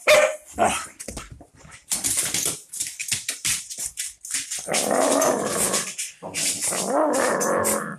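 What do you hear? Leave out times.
A dog play-growling in a game of tug-of-war with a rope toy, in rough bouts with short gaps.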